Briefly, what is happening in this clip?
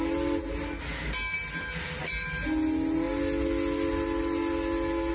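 Alco #18 steam locomotive's whistle sounding several notes at once in four blasts, long, long, short, long: the standard grade-crossing signal. Under it runs the steady hiss and rumble of the moving train.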